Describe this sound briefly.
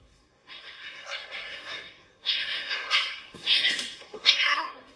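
A cat meowing over and over.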